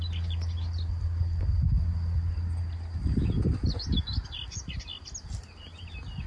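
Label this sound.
songbird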